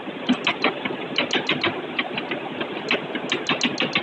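Chalk tapping against a blackboard as dots are stippled on: sharp irregular taps, about five a second, over a faint steady hiss.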